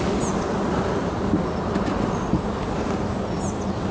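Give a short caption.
Honey bees buzzing steadily around an opened hive, a colony disturbed by a late-evening inspection.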